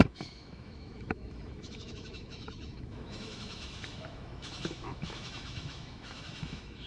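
Forest ambience: a high, pulsing wildlife chorus that swells and fades in patches, with a short falling bird call near the end. A burst of sharp knocks opens it.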